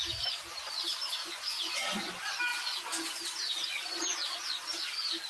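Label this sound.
birds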